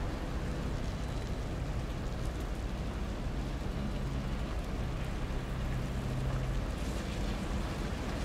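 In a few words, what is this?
rain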